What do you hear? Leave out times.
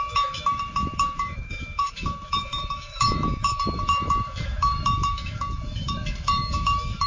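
A cowbell ringing over and over with one clear note as a cow grazes, over short tearing and chewing clicks of grass being cropped. A strong steady low rumble runs underneath.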